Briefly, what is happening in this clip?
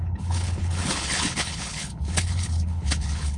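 Crunching and crackling as a fried rolled tortilla, a chicken cheddar roller, is bitten and chewed.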